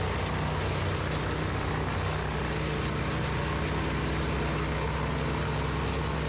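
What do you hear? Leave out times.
A Bandit wood chipper chipping wood together with a Kubota mini excavator's diesel engine, a loud steady engine drone.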